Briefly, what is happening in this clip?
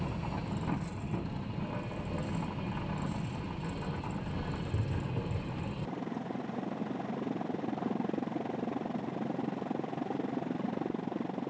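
Cabin noise of a single-engine propeller plane rolling out on landing, with a heavy rumble.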